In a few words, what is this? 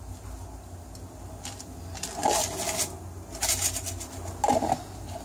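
jar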